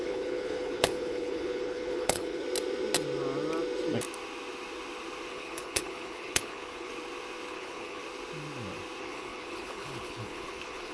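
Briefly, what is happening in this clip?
Stick welder run from a portable battery power station, striking an arc on steel rebar: a steady hum with sharp crackles and pops from the arc.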